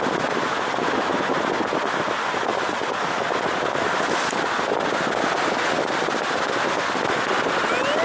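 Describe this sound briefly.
Airflow rushing past a paraglider in flight, with the fabric of the pilot's pod harness fluttering and crackling in the wind as a dense, irregular patter.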